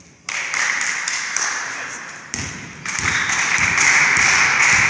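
Clapping and cheering echoing in a sports hall. It starts suddenly about half a second in and grows louder about three seconds in, with a few low thuds under it.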